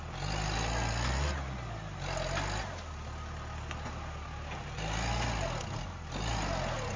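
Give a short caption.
Kubota L4704 tractor's diesel engine working under load, its speed rising and falling again and again as the front blade pushes into brush and soil, with scattered cracks and scrapes throughout.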